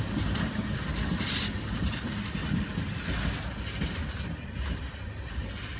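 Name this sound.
freight train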